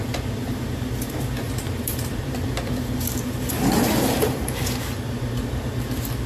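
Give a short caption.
Scattered light metallic clicks and clinks of hand tools working on a motorcycle footpeg mount as the peg bolt is snugged up, over a steady low hum.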